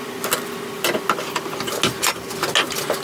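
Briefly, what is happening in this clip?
Milwaukee cordless angle grinder with an abrasive disc grinding a steel lawnmower blade held in a vise.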